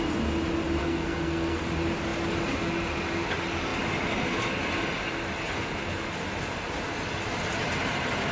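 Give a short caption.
PKP Intercity passenger coaches rolling past a platform: a steady rumble of wheels on rail with a hiss.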